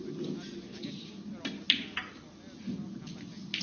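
Snooker balls clicking, with a few sharp knocks of cue and balls about two seconds in, over a low murmur of voices.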